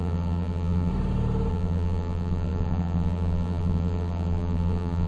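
Outboard motor of a platform boat running at a steady speed, a constant even drone.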